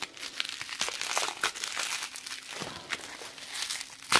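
Bubble wrap crinkling and crackling in irregular handfuls as it is pulled off a packaged item, with one sharp, louder snap a little before the end.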